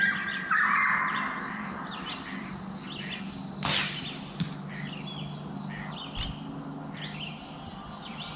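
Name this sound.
arrow impact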